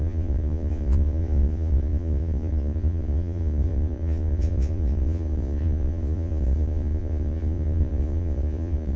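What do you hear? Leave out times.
Mugunghwa-ho passenger train running along the line: a steady low rumble with faint, irregular ticks now and then.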